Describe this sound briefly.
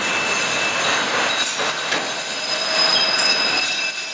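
Freight cars rolling past on steel rails, the wheels squealing in several high, steady tones over the rumble of the train.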